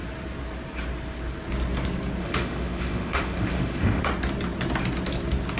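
Typing on a laptop keyboard: an irregular run of key clicks that starts about one and a half seconds in.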